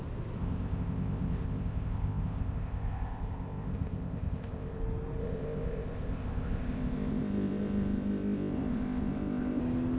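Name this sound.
car engine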